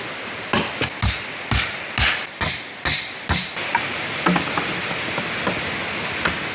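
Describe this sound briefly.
Machete chopping wood and bamboo.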